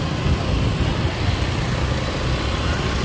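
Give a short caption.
Busy night-time street traffic: a continuous mix of passing vehicle engines and tyre noise.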